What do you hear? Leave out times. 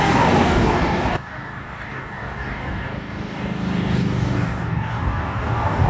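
Highway traffic passing below: semi-trucks and cars, a steady rumble of engines and tyre noise on the road.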